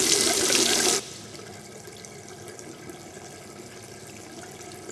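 Water from a tap splashing into a washbasin. It is loud for just over a second, then runs on much more quietly.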